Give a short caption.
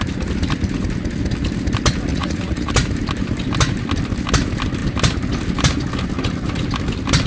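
Hercules-built ARCO Type GH 2 hp hit-and-miss engine running under its governor.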